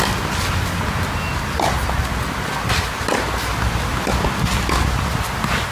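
Tennis ball being struck by rackets in a baseline rally on a clay court: sharp pops, the three loudest about three seconds apart, with fainter hits and ball bounces between them.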